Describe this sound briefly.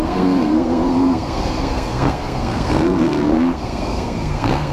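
Motocross bike engines revving hard and easing off again and again as the bikes ride the track, their pitch climbing and dropping with each gear change.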